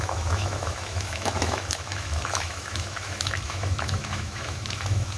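Water boiling in a pan around freshly added papaya flowers, bubbling with scattered crackles and pops over a low steady rumble, while a wooden spatula stirs them under.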